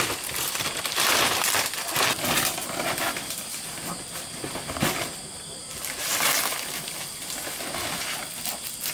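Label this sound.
palm leaves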